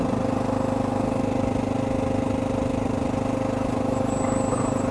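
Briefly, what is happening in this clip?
Motorcycle engine running steadily at cruising speed.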